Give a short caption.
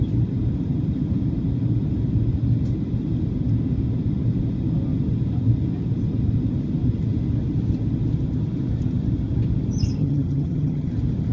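Steady low rumble inside the cabin of a Boeing 737-800 on its approach: engine and airflow noise heard from a window seat over the wing.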